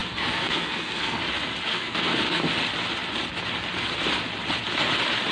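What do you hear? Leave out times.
Plastic packaging crinkling and rustling as it is handled and unwrapped.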